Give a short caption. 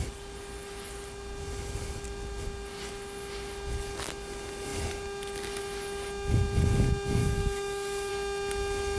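A steady hum holding one pitch, with a few short knocks and scrapes over it.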